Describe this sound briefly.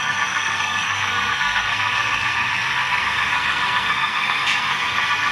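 Sound decoders in HO-scale model diesel locomotives playing a diesel engine's running sound through small speakers, a steady drone with little bass that grows louder as the moving locomotive comes closer.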